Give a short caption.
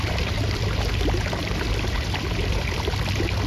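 Flowing water rushing steadily, an even noise that does not change.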